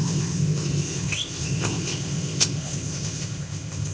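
An engine running steadily with a low pulsing hum, cutting off abruptly near the end. A few short high chirps sound over it.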